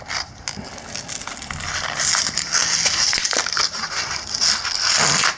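A plastic-and-card blister pack of brake pads being crinkled and pried open by hand. The plastic and card crackle irregularly, with a few sharp snaps; the loudest comes about three seconds in.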